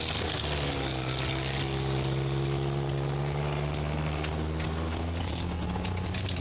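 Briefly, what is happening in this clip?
Demolition derby car's engine running, heard from inside the cab.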